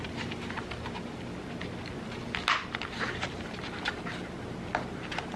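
Handling noise of cork backing being pressed under the plastic tabs of a cheap plastic picture frame: faint scattered ticks, one sharp click about halfway through and a softer one near the end.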